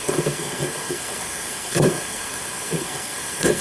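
Plastic model-kit sprues handled on a workbench: faint light clatter in the first second, one sharp click about halfway through, and two more quick clicks near the end.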